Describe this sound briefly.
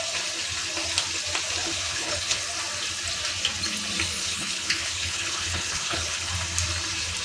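Poori deep-frying in hot oil in a steel pan: a faint, steady sizzle with scattered small pops, easing off slightly. The sizzle settling down is the cook's cue that the poori is done and ready to lift out.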